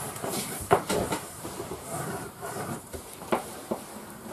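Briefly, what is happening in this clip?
Wax crayons sketching on sheets of paper on a table, irregular short strokes from several hands drawing at once.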